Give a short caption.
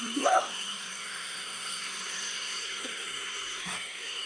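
Dremel rotary tool on its low setting running steadily, its 120-grit sanding band grinding down the edge of craft foam.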